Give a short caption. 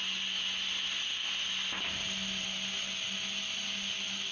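Robotic plasma cutting torch cutting a steel profile: a loud, steady, high hiss with a low hum that comes and goes.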